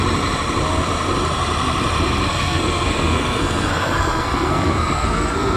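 Steady engine sound from an RC scale John Deere 9RX four-track tractor as it crawls through sand, a continuous low rumble with a mid-pitched drone over it.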